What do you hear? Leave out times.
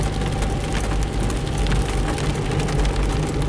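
Car engine running while driving, heard from inside the cabin, with many raindrops ticking on the roof and windscreen.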